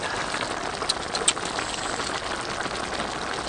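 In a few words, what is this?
boiling stew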